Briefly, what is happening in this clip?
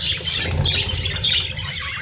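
A flock of budgerigars chattering and chirping without pause, many birds calling over each other at once.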